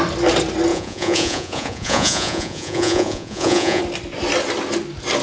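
Old rusted sheet-steel floor pan of a 1967 VW Beetle being wrenched back and forth and torn out by hand, the metal creaking and scraping in repeated rough bursts, about one or two a second.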